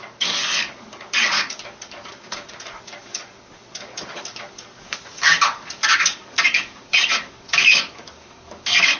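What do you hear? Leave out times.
Hands working flexible water-cooling tubing onto a fitting and twisting the compression fitting tight, a series of short scraping rubs.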